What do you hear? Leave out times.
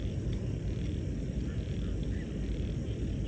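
Evening chorus of crickets and frogs: a steady high insect drone with short calls repeating throughout, over a steady low rumble.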